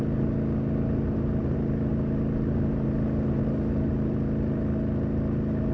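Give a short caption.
Triumph Scrambler 1200 XC's 1200 cc parallel-twin engine running steadily, holding nearly constant revs while the motorcycle cruises.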